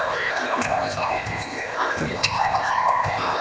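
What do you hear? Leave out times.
Basketball being dribbled and bouncing on a gym's hardwood floor during live play, with many crowd voices calling out in the echoing hall.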